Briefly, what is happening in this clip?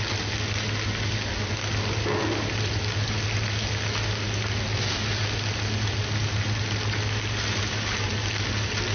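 Penne in creamy white sauce sizzling quietly in a frying pan while a wooden spoon stirs it through, with a few light knocks of the spoon against the pan.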